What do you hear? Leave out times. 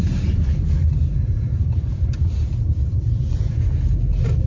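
Steady low road rumble inside a moving car's cabin.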